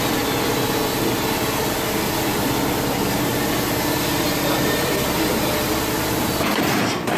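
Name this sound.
knocks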